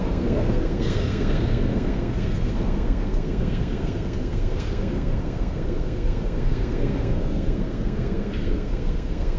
Soundscapes > Indoors
Christmas mass: recorded 12-24-25 with mixpre 6 mkii and low microphones location Milano, italy
church, people, voices